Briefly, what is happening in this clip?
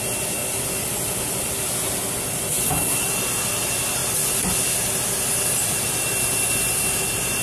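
A circular saw blade on a CNC router's spindle cutting through aluminium sheet.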